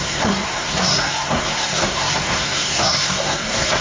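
GWR 4575-class prairie tank steam locomotive No. 5552 moving slowly under steam: a steady hiss of steam with a sharp beat about once a second.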